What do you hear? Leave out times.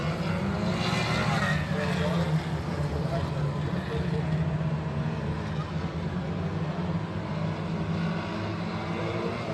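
A pack of Lightning Rods race cars lapping the oval together, their engines blending into a steady low drone that rises and falls a little as they pass, with voices over it.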